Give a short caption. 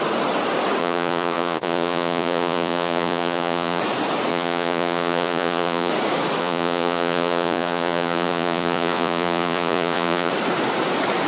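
Fast mountain river rushing over rocks in white-water rapids, a steady noise of churning water.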